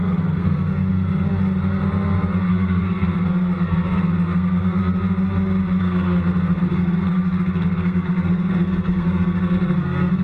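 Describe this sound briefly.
A multicopter's motors and propellers give a steady, loud buzzing hum.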